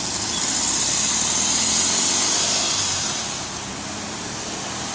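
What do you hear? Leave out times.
Road traffic at an intersection: cars pulling away and driving through, their engines rising and falling in pitch over a steady tyre and traffic noise.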